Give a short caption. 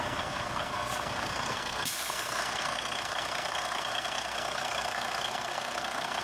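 Freightliner Cascadia's Detroit diesel engine running steadily, heard up close with the hood open.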